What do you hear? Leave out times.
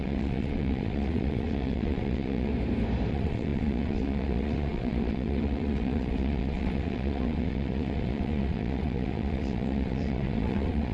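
Shinkansen bullet train running at speed, heard from inside the passenger cabin: a steady, even rumble and rush of running noise.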